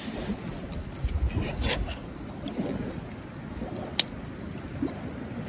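Light wind gusting on the microphone, with a metal spoon scraping and clinking against a metal pan; the sharpest clink comes about four seconds in.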